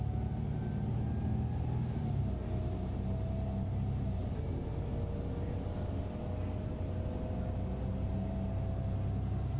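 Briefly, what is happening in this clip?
The DAF PR228S diesel engine of a Van Hool AG300 articulated bus, heard from inside the cabin.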